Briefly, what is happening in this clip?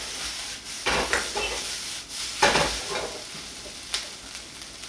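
Fried rice with egg and shrimp sizzling steadily in a hot wok while a metal ladle stirs it, with irregular clanks and scrapes of the ladle against the wok.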